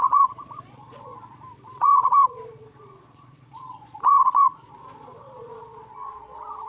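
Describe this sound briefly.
Zebra dove (perkutut) singing its staccato cooing phrase.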